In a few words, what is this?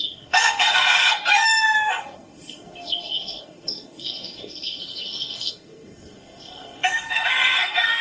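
rooster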